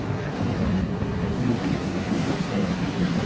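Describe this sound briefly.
Ocean surf breaking and washing over a rocky breakwall, with wind rumbling on the microphone.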